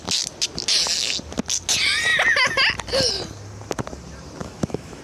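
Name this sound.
child voice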